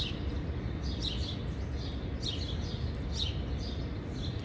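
Small birds chirping, short falling notes repeated about once a second, over a steady low rumble.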